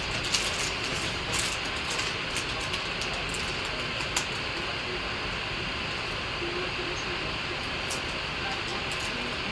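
Steady low room hiss with a few faint, short clicks.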